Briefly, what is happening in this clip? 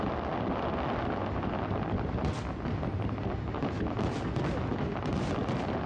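Aerial fireworks bursting: a continuous rumble of booms.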